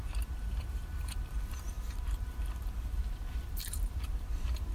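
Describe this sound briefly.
Biting and chewing a toasted ham and cheese sandwich.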